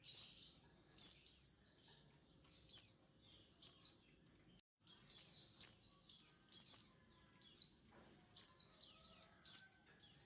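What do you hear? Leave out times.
Female white-eye (pleci) calling noisily.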